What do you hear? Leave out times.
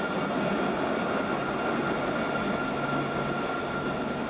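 Low-floor Alstom Citadis tram passing close by on street track: rolling wheel noise with a steady high whine, growing louder as it comes by.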